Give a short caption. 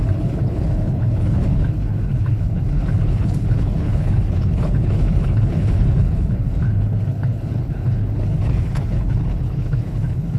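4x4 driving on a rough sandy dirt track, heard from inside the cabin: a steady low rumble of engine and tyres.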